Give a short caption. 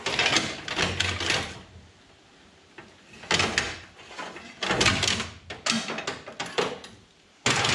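Irregular knocks, rattles and scraping as cables and corrugated plastic conduit are handled and dragged across an aluminium boat hull.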